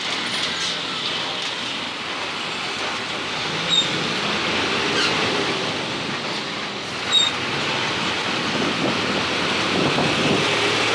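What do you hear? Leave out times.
Busy road traffic: engines of cars, a bus and auto-rickshaws running and passing.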